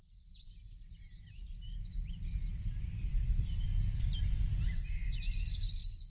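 Several birds chirping and calling in short, gliding whistles over a deep, steady low rumble that swells up over the first few seconds.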